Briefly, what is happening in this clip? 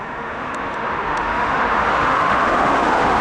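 A road vehicle passing by.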